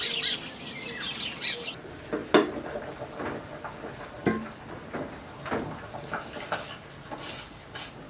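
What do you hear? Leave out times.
Outdoor birds chirping and twittering densely.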